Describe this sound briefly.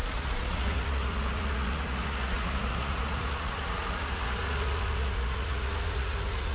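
JLG 10/55 telescopic handler's diesel engine running hard and steady while it lifts and carries a log, with a whine riding over it at times.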